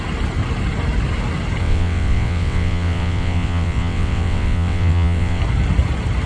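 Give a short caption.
Steady seaside noise at the water's edge: wind rumbling on the microphone over a wash of water.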